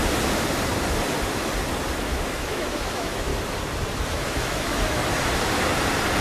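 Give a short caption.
Ocean surf breaking on the shore.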